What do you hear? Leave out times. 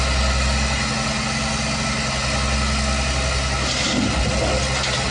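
Heavy diesel engine of earthmoving machinery running steadily.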